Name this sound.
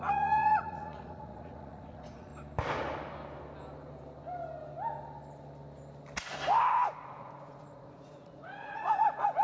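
musket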